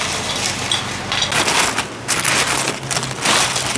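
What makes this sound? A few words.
fried potatoes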